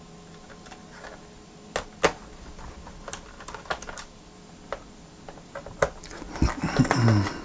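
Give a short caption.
Scattered light clicks and taps of plastic and a small screwdriver as the bottom cover of a Dell Latitude 5580 laptop is unscrewed and pried off.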